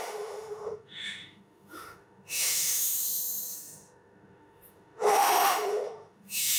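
A man taking slow, deep breaths in and out, about two full breaths, the loudest out-breath a little past halfway. These are recovery breaths at the end of a cardio warm-up.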